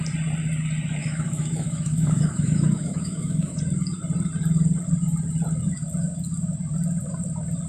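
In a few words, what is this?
motorcycle engine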